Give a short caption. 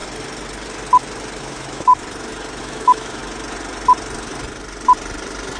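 Film-leader countdown beeps.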